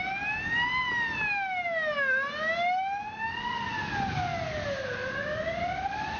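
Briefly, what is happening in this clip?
Fire engine sirens on wail, rising and falling in pitch, with truck engine and traffic noise underneath.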